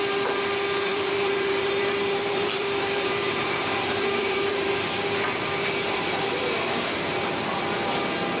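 Woodworking machinery running steadily: a constant motor hum over a rushing whir, with a few faint ticks.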